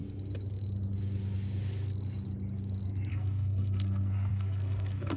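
Steady low hum of a kayak's electric motor, with a few short sharp clicks near the end.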